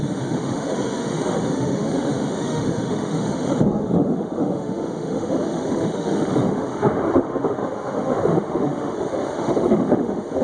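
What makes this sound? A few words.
thunderstorm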